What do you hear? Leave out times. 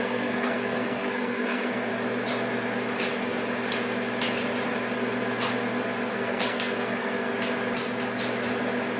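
Metal lathe running with a boring bar taking a cut inside a sprocket bore.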